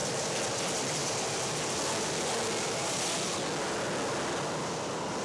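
Several winged dirt-track karts racing past with their small engines running, a loud and steady blended engine noise heard inside a covered arena.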